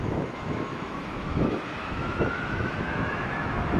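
Airbus A321's twin jet engines spooling up to takeoff thrust as it starts its takeoff roll: a whine slowly rising in pitch over a loud, uneven rumble.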